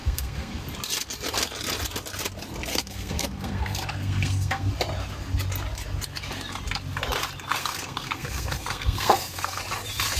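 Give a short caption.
Irregular crinkling and crackling: a plastic bag of sugar being handled, and a wood cooking fire crackling under a wok of coconut milk, over a low steady hum.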